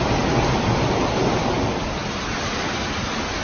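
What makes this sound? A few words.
rainstorm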